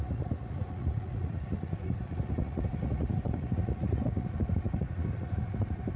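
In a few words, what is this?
locomotive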